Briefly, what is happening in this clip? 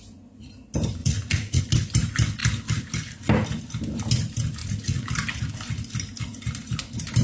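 A metal fork whisking beaten eggs and grated parmesan in a glass bowl for a carbonara sauce.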